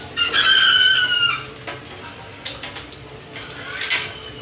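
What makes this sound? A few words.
animal call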